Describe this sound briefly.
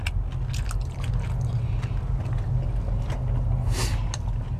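Spoon clicking and scraping against a plastic takeout container as someone eats rice from it, a run of scattered short ticks with a few louder clicks, over a steady low rumble.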